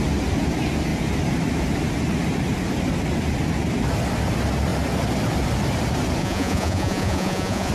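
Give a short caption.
Waterfall rushing down a rocky cascade.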